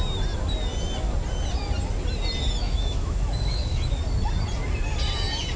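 A flock of gulls calling: many short, overlapping cries throughout, thickening into a dense cluster near the end, over a steady low rumble.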